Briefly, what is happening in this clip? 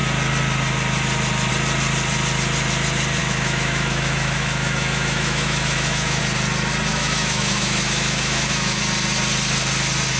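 Husqvarna Rider 17 AWD ride-on's engine running steadily while it drives a front-mounted rotary sweeper brush. The spinning brush adds a steady rushing hiss as it sweeps snow off the surface.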